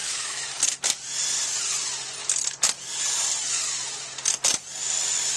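Cordless power driver with a 10 mm socket spinning out the 10 mm valve-body bolts of a Toyota A750E/F automatic transmission. It runs in about four whirring bursts of a second or so each, with sharp metal clicks between them as the socket is moved from bolt to bolt.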